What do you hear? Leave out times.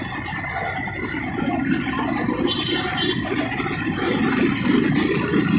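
Engine of a moving scooter and many motorbikes running close by in dense, slow traffic, with road and wind noise.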